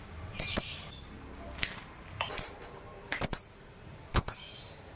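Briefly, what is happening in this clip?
Lovebird calling.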